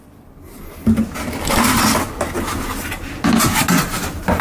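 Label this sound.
cardboard box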